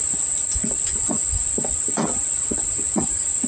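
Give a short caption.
Steady high-pitched drone of insects.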